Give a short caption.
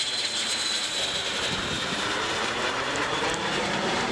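BAC Strikemaster jet with its Viper turbojet flying low overhead with its undercarriage down.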